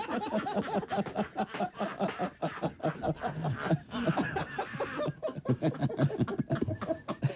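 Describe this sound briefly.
People laughing, a long unbroken run of rapid pulsed laughter.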